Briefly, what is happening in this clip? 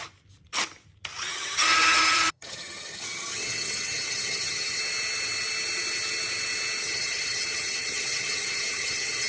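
Cordless drill spinning a small turned metal part while sandpaper is pressed against it: a steady motor whine with a sanding hiss.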